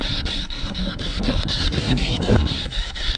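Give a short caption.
Spirit box scanning through radio frequencies.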